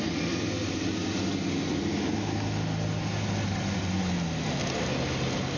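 Ferrari 458 Speciale Aperta's naturally aspirated 4.5-litre V8 at low speed, rising briefly in pitch at the start as the car pulls away, then running steadily with a short drop in pitch about four seconds in.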